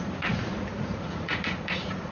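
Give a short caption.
Chalk tapping and clicking against a chalkboard as equations are written.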